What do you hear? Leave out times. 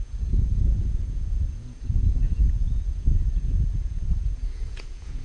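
Wind buffeting the camera microphone: a low rumble that swells and drops in irregular gusts.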